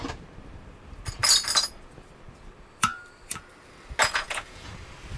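Light metal clinks and taps of silverware pieces and tools being handled on a soldering block: several separate strikes, some with a brief ring.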